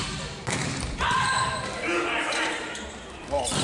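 Volleyball being struck in an echoing indoor arena: sharp hits about half a second in, just after a second in and near the end, with players' shouts and crowd voices between them.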